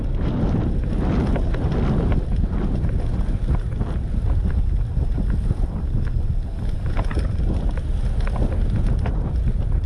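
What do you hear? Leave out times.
Wind buffeting the microphone of a road bike rider's camera at riding speed: a loud, steady low rumble that swells and eases in gusts.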